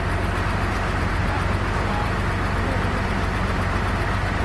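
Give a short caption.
Steady outdoor background noise with a low, even hum that does not change.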